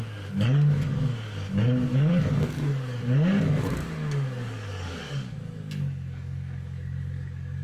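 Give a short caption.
Porsche Panamera 4's 2.9-litre twin-turbo V6 heard through its exhaust, whose stock mufflers have had their internals reworked for a fuller sound. The engine is blipped about a dozen times in quick succession, each rev rising and falling.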